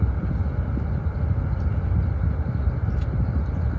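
Steady low rumble of a car heard inside its cabin, with a faint even hum underneath, as from the engine idling.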